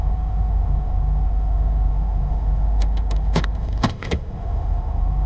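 1993 Ford Econoline van's engine idling, heard from inside the cab, a steady low rumble; the engine is running rough and rich. Several sharp clicks about two and a half to four seconds in as the automatic's column shifter is moved through the gears.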